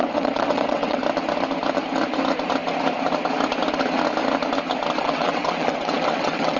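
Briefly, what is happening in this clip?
Drag car engine idling steadily, a fast, even pulsing with no revving.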